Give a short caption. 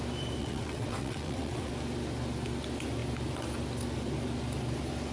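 Steady low mechanical hum.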